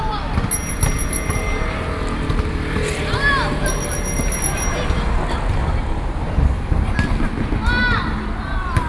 Dayong Rd., Yancheng Dist. - At the roadside
At the roadside, Play basketball, The pedestrian, Traffic Sound
Kaohsiung City, Taiwan